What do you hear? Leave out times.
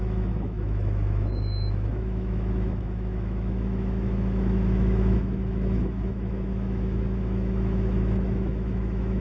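John Deere 410G backhoe's diesel engine running steadily while the backhoe boom and bucket are worked, its note shifting a few times as they move.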